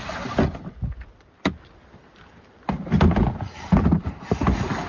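Plastic storage totes being slid across a wooden floor into an under-bed compartment, scraping and knocking. There is a short scrape at the start, a longer scrape from about three seconds in with heavy knocks as the bins bump into place, and a sharp knock near the end.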